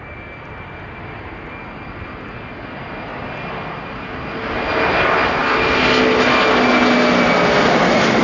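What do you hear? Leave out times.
Boeing 767-300 jet engines at take-off power as the airliner climbs out past the listener.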